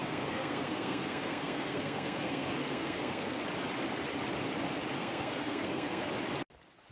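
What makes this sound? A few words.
stream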